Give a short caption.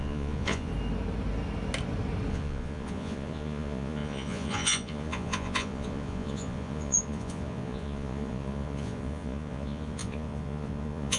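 A hot steel bar being wound around a punch held in a bench vise with a bending tool.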